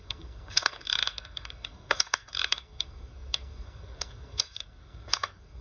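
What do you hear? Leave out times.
Irregular light clicks and taps as a hot glue gun and a small foam craft tree are handled while glue is put on the tree's base.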